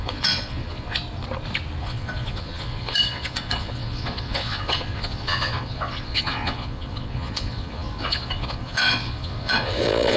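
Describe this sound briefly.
A metal spoon clinking against a china bowl and plate while eating, in scattered sharp clicks.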